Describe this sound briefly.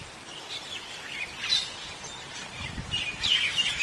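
Many small birds chirping in quick, short notes.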